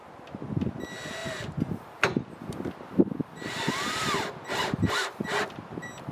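Cordless drill driving screws to fasten a trim piece back on, in short runs of motor whine about a second in, about three and a half seconds in and again near the end, with small knocks from handling between.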